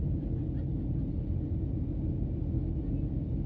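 Steady low rumble of a jet airliner in flight, heard from inside the cabin: engine and airflow noise.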